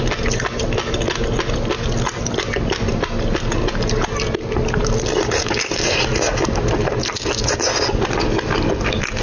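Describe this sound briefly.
Raw prawn with a fish-roe topping being handled and eaten: dense crackling and clicking of the prawn shell, with wet mouth and chewing sounds and a few short rustling bursts.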